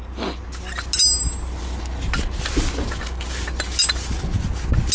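Metal clinks and rattles of a crane hook and its rigging being handled, a few scattered knocks with a short metallic ring about half a second in, over a low steady rumble.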